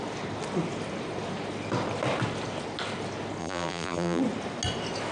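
Several light, scattered knocks and clicks, with a brief faint voice-like sound about three and a half seconds in.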